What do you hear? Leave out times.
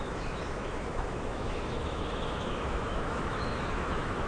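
Outdoor ambience: a steady background hiss.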